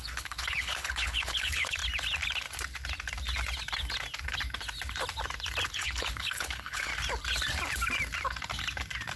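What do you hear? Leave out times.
A flock of young chickens clucking and peeping while they peck grain from a metal pan, the calls growing denser as more birds crowd in. Many small taps run through it.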